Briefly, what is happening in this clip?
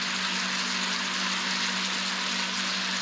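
Grouse meat frying in a cast-iron skillet: a steady sizzle with fine crackling, over a steady low hum.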